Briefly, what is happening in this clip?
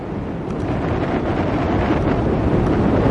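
Wind rushing over the microphone of a camera on a bicycle coasting downhill, a loud steady rush.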